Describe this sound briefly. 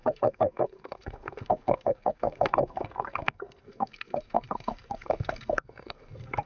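Underwater sound picked up by a camera below the surface: a muffled low rumble of water moving past, broken by scattered clicks and knocks.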